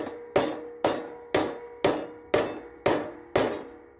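Body hammer striking the steel deck of a Cub Cadet LT1040 riding mower at a steady two blows a second, eight in all, each blow leaving the metal ringing, with a lighter tap near the end. The deck is being hammered back into shape where it has been bent and the blade catches on it.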